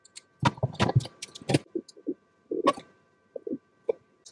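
Scattered light clicks and taps of a circuit board and resistor leads being handled while a replacement resistor is fitted, over a faint steady high-pitched hum.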